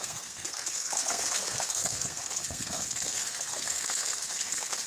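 Pond water splashing and sloshing against a drag net as it is hauled in, with many small irregular splashes from fish thrashing in the net.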